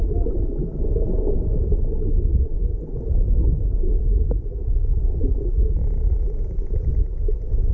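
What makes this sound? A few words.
underwater water noise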